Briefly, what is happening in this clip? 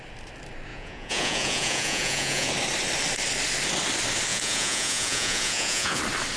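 Four small category F1 firework ground fountains ('volcanoes') lit together.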